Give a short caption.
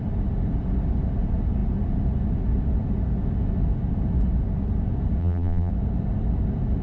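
Steady low rumble of a vehicle being driven: engine and road noise, even throughout.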